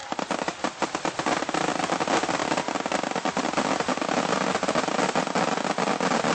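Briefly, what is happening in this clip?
A continuous barrage of fireworks.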